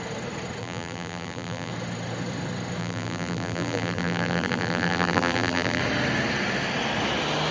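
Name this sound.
road vehicle engine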